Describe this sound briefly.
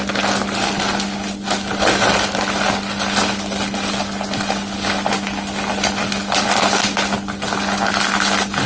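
Plastic packaging (a courier mailer and its inner plastic wrapping) crinkling and rustling as it is pulled open by hand, unevenly.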